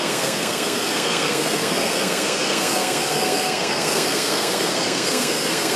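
Marchesini automatic packaging machine running, a steady continuous mechanical noise as it moves cartons along its line.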